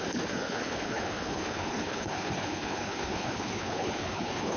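A small mountain stream runs steadily over rocks and a low cascade. A short click comes just after the start, and a sharper, louder click about two seconds in.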